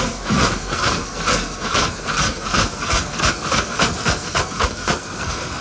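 Wheat grain being scooped by hand into a woven plastic sack, a rushing, rattling pour of grain with each scoop in a steady rhythm of about three to four scoops a second, stopping shortly before the end.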